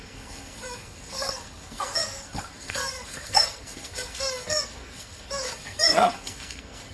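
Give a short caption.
Rubber screaming-chicken toys squeezed in short, repeated squawks.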